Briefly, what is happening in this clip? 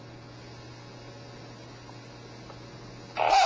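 Steady low electrical hum.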